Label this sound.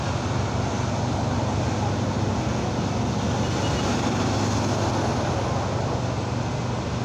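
hair clipper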